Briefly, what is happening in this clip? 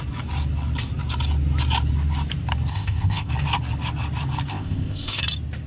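Farrier's flat hoof rasp scraping back and forth across a horse's hoof wall, finishing it around a newly nailed shoe.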